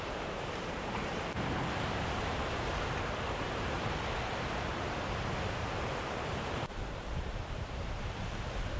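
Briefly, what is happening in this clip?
Waves breaking on a beach, with wind rumbling on the microphone.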